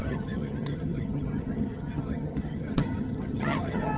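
Wind rumbling on the microphone with distant players' shouts, and one sharp thump of a rubber kickball being kicked about three seconds in, followed by a short shout near the end.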